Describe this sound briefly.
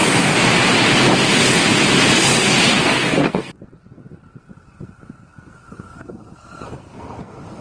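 Train running on rails, wheels clattering over the track. The sound changes abruptly several times.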